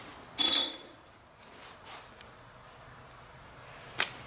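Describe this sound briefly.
Steel parts of a valve grinder's collet spindle and a valve being handled: a few sharp metal clinks.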